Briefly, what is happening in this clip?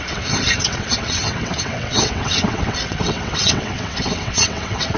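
Small campfire of dry bamboo and sticks crackling.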